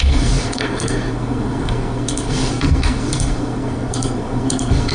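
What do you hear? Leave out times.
Computer mouse clicks and keyboard key presses.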